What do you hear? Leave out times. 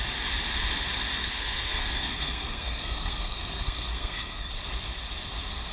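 Wind buffeting the microphone during a ride along a road, a steady low rumble with an even high-pitched drone above it.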